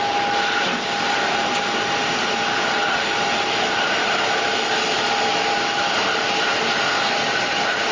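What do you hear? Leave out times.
Jet engines of an Airbus A319 airliner landing, heard from the airport perimeter: a steady rushing noise with a few held whining tones.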